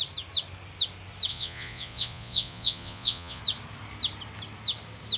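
Chicks peeping: a continuous run of high, downward-sliding peeps, about four or five a second.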